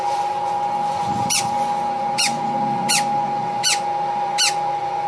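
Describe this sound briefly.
Newly hatched African grey parrot chick peeping during a pipette hydration feeding.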